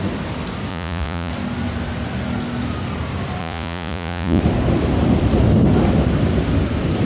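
Steady rain falling on wet pavement, with a low rumble of thunder rolling in about halfway through and swelling to its loudest near the end.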